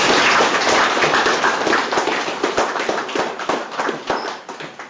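Audience applauding, a dense clapping at first that thins to scattered claps and dies away near the end.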